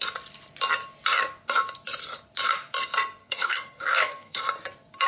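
A spoon scraping papaya salad out of a terracotta mortar, in a quick run of short scrapes, about two or three a second, some with a faint ring.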